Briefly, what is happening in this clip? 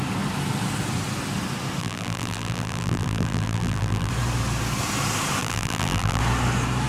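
Nissan GT-R R35's twin-turbo V6, heard from inside the cabin. It hums low and steady.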